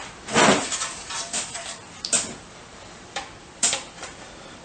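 Thin hand-formed aluminium sheet panel being handled and offered up against a metal former: a louder handling rustle about half a second in, then several sharp light ticks and clinks as the sheet touches the buck.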